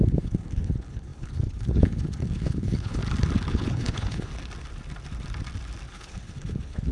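Wind buffeting the microphone of a camera mounted on a moving KhVZ Start-Shosse road bicycle: an uneven, gusty low rumble with tyre noise from the road, and a stretch of hiss in the middle.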